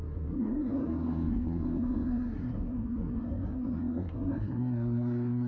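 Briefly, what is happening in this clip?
VW Up's engine running steadily at highway speed, heard inside the cabin as a constant drone with road noise.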